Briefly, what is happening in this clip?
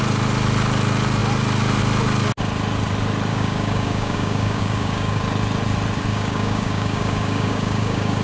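Fire engine engines running steadily, a low hum with several held tones.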